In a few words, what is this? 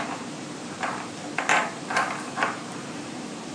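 ornament balls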